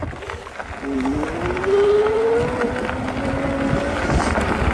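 GZR Pedelec fat-e electric bike's motor whining, rising in pitch from about a second in as the bike picks up speed under assistance and then holding a steady tone. Underneath is rolling tyre noise with small ticks from the gravel road.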